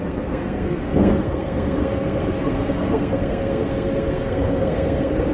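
Amusement-ride machinery running at rest: a steady low rumble, then a clunk about a second in, after which a steady hum sets in. Faint distant voices sound underneath.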